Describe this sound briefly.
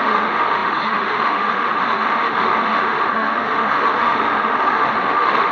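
A Jeep driving at a steady speed: constant tyre and wind noise with a steady drone from the drivetrain underneath.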